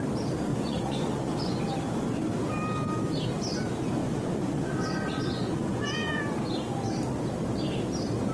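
Cat meowing softly several times, short calls spaced a few seconds apart, from the Persian cat.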